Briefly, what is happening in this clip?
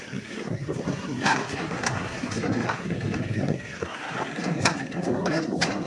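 JCB 3DX backhoe loader's diesel engine working under load as the backhoe arm is raised.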